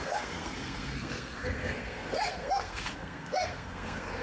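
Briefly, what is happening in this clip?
Dogs barking, many short barks scattered irregularly throughout, set off by a dog being walked past.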